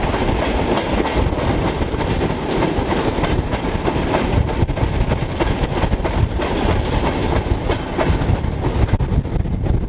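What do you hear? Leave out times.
Steam-hauled goods train passing close by: a long rake of empty open mineral wagons behind a BR Standard 9F locomotive, the wheels rumbling and clattering steadily over the rail joints. Wind buffets the microphone.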